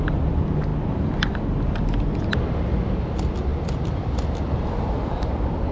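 Street traffic noise: a steady low rumble of road traffic, with scattered short sharp clicks.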